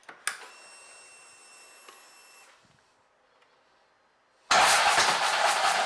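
Harley-Davidson Ultra Classic switched on: a click, then a steady high whine for about two seconds as the fuel pump primes. About four and a half seconds in, the V-twin starts abruptly and runs loud through its Rinehart aftermarket exhaust.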